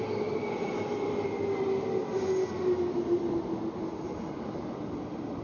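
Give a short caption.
Seibu New 2000 series ten-car electric commuter train approaching and running past at speed.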